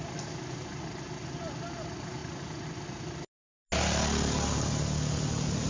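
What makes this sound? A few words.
background noise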